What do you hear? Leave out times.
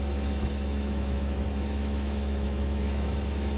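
Small motorboat's engine running steadily at cruising speed, a loud, even low hum while the boat is under way.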